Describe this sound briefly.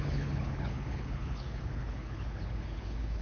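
Street ambience: a steady low rumble of road traffic, with faint ticks and knocks here and there.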